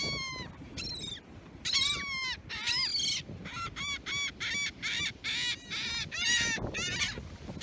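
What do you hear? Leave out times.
A group of gulls calling over and over in short, arched squawks, often in quick runs, with a few gaps between them. A steady low rush of wind and surf runs underneath.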